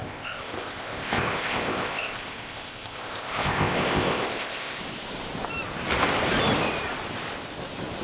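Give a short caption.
Ocean surf.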